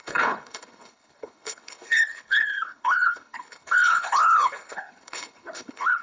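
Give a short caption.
Two-week-old Alaskan Malamute puppies whimpering and yipping.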